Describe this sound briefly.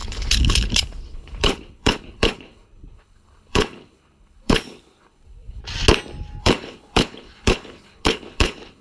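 Semi-automatic pistol fired in rapid strings, many sharp shots, often in quick pairs, broken by short pauses with the shuffle of movement between shooting positions.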